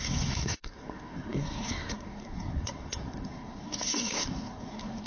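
Metal pry tool tapping and scraping against rock around an embedded crystal: a few scattered sharp clicks, with a louder scrape about three and a half seconds in. The sound cuts out for an instant about half a second in.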